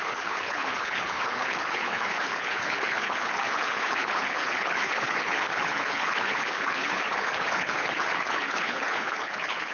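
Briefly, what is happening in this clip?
Large audience applauding steadily, with a few voices calling out over it.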